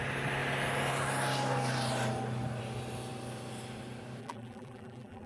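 A motor vehicle passing by: its engine hum and a rushing noise swell to their loudest about one and a half seconds in, drop off suddenly, and the hum then fades away.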